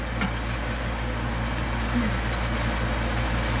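Kitchen range hood fan running steadily on its highest setting, with burger patties sizzling in a frying pan beneath it.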